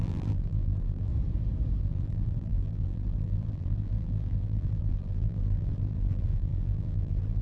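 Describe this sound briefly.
Inside a moving car on a snow-covered road: a steady low rumble of tyres and engine.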